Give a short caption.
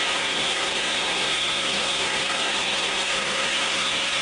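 Light airplane's engine and propeller running steadily in flight, heard from a recorder taped under the wing, with a constant rush of air.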